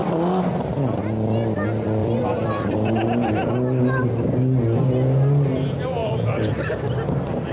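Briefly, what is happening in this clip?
Mitsubishi Lancer Evolution's turbocharged four-cylinder engine revving hard and dropping back again and again as the car is thrown through tight turns on a dirt course.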